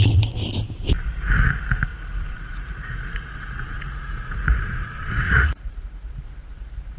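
Microlight tow trike's engine running steadily, with a sharp knock and handling noise about half a second in; the engine sound cuts off suddenly about five and a half seconds in.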